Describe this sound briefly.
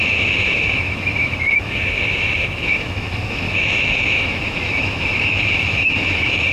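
Wind rushing over the action camera's microphone, mixed with water hissing and slapping under a kiteboard riding at speed.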